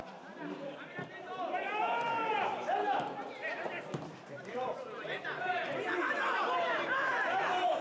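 Several people talking and calling out over one another, with no other clear sound standing out.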